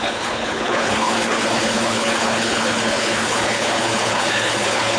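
A stopped R160 subway car humming steadily from its air-conditioning and auxiliary electrical equipment, with a higher tone joining about a second in.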